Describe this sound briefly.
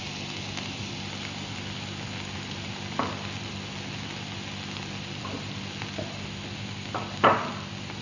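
Kofta frying in hot oil in a pan.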